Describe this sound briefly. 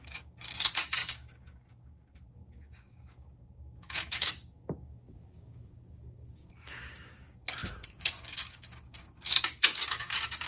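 A marble running down a plastic marble run: sharp clicks and clacks as it drops through the tubes and strikes the track pieces, with a few longer stretches of rolling noise as it circles in the funnel bowls.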